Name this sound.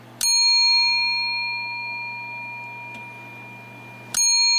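bell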